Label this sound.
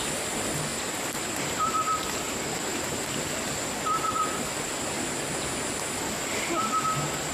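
bird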